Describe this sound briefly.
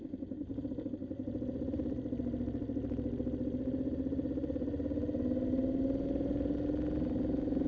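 Moto Guzzi V7's air-cooled transverse V-twin engine running on the road, its pitch rising and falling gently with the throttle, over a steady low rumble.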